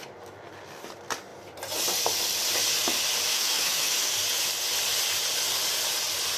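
Seasoned chicken tail pieces (bonjiri) hitting a hot oiled frying pan: after a few light knocks, a loud, steady sizzle starts suddenly about one and a half seconds in as the meat goes into the pan.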